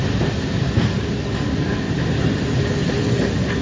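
Passenger coaches of a charter train rolling past along the platform: a steady rumble of wheels on the rails with occasional faint clicks.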